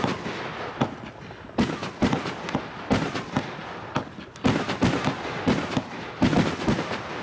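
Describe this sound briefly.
A 50-shot, 50 mm fireworks cake (Shellscape SCB8040, gold sword with blue pistil) firing shot after shot.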